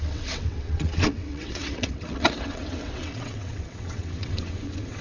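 Low steady rumble of wind and handling noise on a phone microphone, with a few faint clicks.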